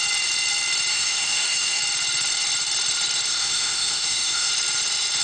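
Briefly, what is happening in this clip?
Several wind-up mechanical alarm bells (Vintage Vanguard and Emdeko gongs) ringing together while submerged in water, a dense, continuous ring of many steady high tones.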